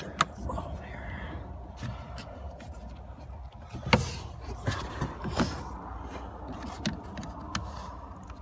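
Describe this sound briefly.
Scattered sharp plastic clicks and knocks as hands pry at and work the clips of the red positive-terminal cover on a Toyota Prius's 12-volt battery, over a steady low hum.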